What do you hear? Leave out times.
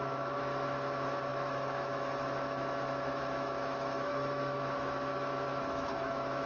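Case 580C backhoe's engine running steadily with a whine, heard from inside the cab while the backhoe boom is worked.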